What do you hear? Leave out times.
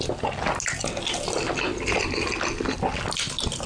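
Close-miked mouth sounds of a person eating: moist chewing of whole-block Spam with a steady stream of small wet clicks.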